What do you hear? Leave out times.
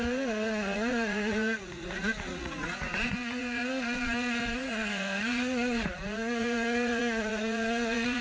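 Motocross bike engine at race pace, heard close up from the rider's own bike, its pitch rising and falling with the throttle through the corners and straights.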